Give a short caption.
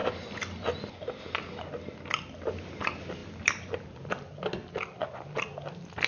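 A person eating close to the microphone.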